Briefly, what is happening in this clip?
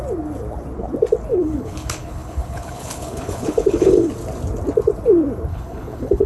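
Pigeons cooing.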